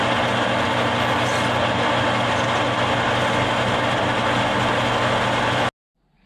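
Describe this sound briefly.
Metal lathe running steadily while turning a 4140 steel bar down to a valve stem. It is an even mechanical hum with several steady tones held throughout, over the noise of the cut.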